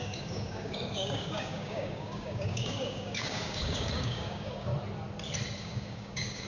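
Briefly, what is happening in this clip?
Badminton play echoing in a large sports hall: sharp, irregular clicks of rackets striking shuttlecocks, short high squeaks of court shoes on the wooden floor, and a background murmur of many voices.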